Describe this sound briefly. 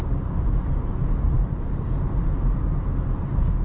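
Steady in-cabin noise of a 2024 Range Rover Evoque with the 2.0-litre four-cylinder petrol engine, cruising at motorway speed: an even low road-and-engine rumble heard from inside the car.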